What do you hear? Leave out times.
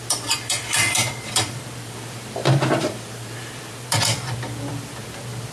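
Metal S-hooks and the hanging utensils clicking and clinking against a stainless steel rail rack as utensils are hung on it. The clicks are scattered.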